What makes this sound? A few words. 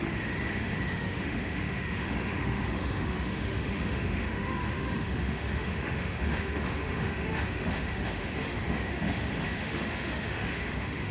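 freight train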